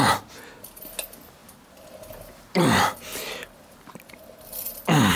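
A man's forceful exhalations, each with a short falling groan, three times about two and a half seconds apart: effort breaths on the working reps of a cable triceps exercise.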